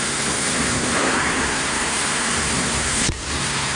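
Steady rushing background hiss, with one sharp click about three seconds in.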